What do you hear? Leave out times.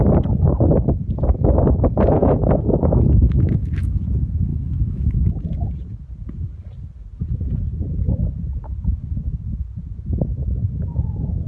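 Wind buffeting the microphone in gusts.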